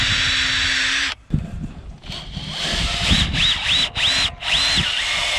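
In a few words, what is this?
cordless drill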